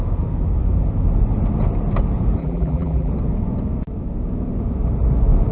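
Steady engine and road rumble of a vehicle driving on a highway, heard from inside its cabin. There is a brief dropout about three and a half seconds in, where the recording cuts.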